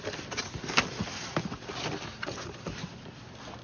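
A cardboard box being opened by hand and the magazines inside handled: irregular rustles, scrapes and light knocks of cardboard and paper, the sharpest about a second in.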